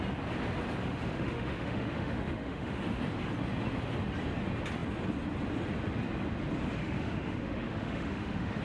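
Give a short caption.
Freight train cars rolling past: a steady, loud noise of steel wheels running on the rails.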